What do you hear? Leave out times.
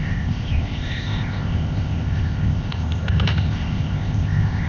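2200 hp ALCO diesel-electric locomotive PHA-20 running with a steady low rumble that grows slightly louder as it pulls the shuttle train slowly toward the camera. Scattered bird calls and a few clusters of sharp clicks are heard over it.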